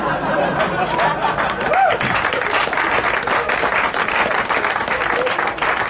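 Audience applauding, with one voice briefly calling out about one and a half seconds in.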